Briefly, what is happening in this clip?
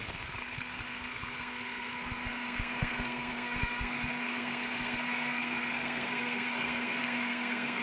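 Preethi Zodiac 2.0 1000-watt mixer grinder running, grinding dry rice in its steel jar.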